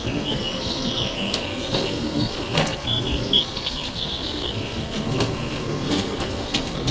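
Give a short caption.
Small birds chirping and singing repeatedly over a steady low background rumble, with a few scattered clicks.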